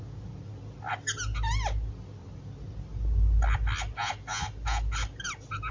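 Alexandrine parakeet calling: a short burst of warbling squawks about a second in, then a quick run of short, chattering calls through the second half, over a low rumble.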